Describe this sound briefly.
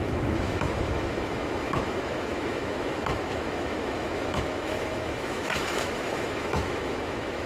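A blade chopping through brush and branches.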